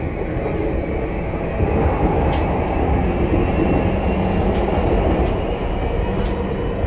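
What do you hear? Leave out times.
Running noise inside a JR East E235-0 series Yamanote Line motor car with a Mitsubishi full-SiC VVVF inverter: a steady rumble of wheels on rail with faint steady tones from the traction drive and scattered light clicks.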